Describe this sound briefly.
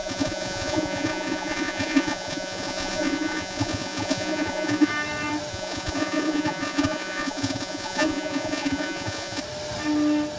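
CNC router carving a wooden door panel: the spindle whines steadily over the noise of the bit cutting wood, while the axis motors whine at a fixed lower pitch in short on-and-off spells as the head moves.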